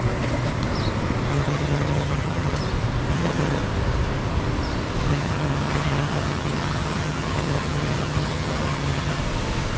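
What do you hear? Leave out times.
Road traffic noise from passing cars, with wind rumbling on the microphone.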